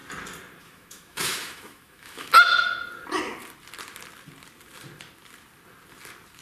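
Cellophane bag crinkling and rustling in bursts as a kitten plays in it. About two seconds in, a puppy gives one short, loud yap.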